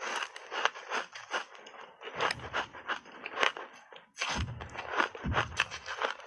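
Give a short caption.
Close-up biting and chewing of frozen purple ice chunks coated in powdered milk: dense, rapid crunching and crackling of ice breaking in the mouth.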